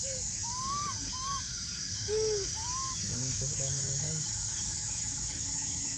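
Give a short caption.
Outdoor ambience: a steady high-pitched insect drone.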